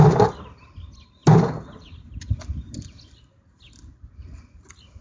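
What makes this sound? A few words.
door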